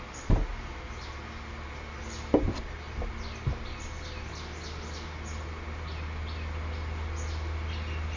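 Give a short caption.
Birds chirping.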